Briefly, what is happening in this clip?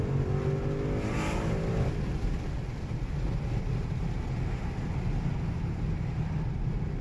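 A 2017 Ford Mustang's engine and road noise heard from inside the cabin.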